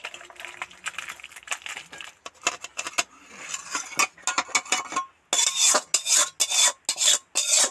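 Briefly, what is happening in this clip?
A spatula stirring curry in a steel karai, scraping and clinking against the pan in quick strokes.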